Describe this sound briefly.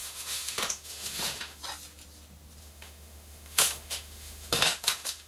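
Cardboard box and plastic display packaging of a diecast toy car being handled and worked open: scattered sharp clicks, knocks, scrapes and rustles, over a steady low hum.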